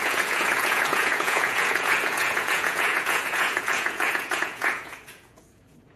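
An audience applauding, the clapping fading out about four and a half seconds in.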